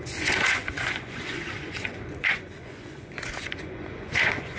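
Pages of a paper textbook being turned and handled: a run of short paper rustles and flaps, the sharpest about two and a half seconds in.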